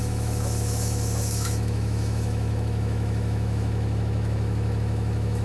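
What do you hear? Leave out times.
Mini excavator's diesel engine running steadily.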